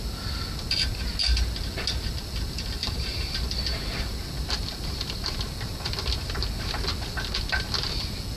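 Screwdriver turning the mounting screws of TO-3 metal-can power transistors on an amplifier's heatsink, giving scattered small metallic clicks and scrapes, the loudest about a second in.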